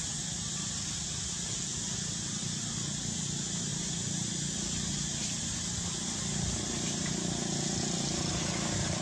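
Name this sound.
engine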